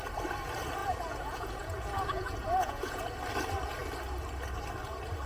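Seaside ambience: distant voices of people wading and snorkeling in the shallows over gently splashing water, with a steady low rumble underneath.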